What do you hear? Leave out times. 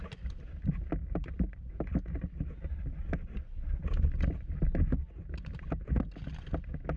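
Wind buffeting the camera microphone.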